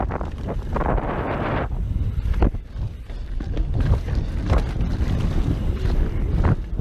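Wind buffeting a camera microphone on a downhill mountain bike in motion, with tyres scrubbing over loose dirt and the bike clattering over bumps in several sharp knocks.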